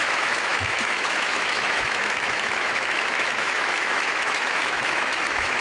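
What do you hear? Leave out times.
Large audience applauding steadily.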